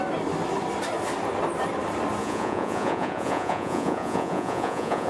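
Running noise heard inside a Sotetsu 7000 series motor car with a Hitachi GTO-VVVF inverter, travelling between stations: steady wheel-on-rail rolling noise with repeated clicks over the rail joints and a faint steady high tone.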